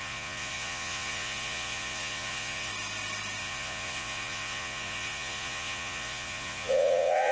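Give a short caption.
0-6-0T saddle tank steam locomotive standing in steam with a steady hiss.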